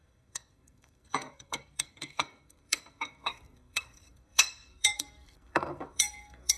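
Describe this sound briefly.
A kitchen utensil clinking repeatedly against a bowl, in quick irregular strikes that each ring briefly, as when mixing in a bowl.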